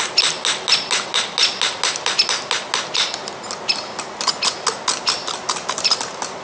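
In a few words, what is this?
hand tool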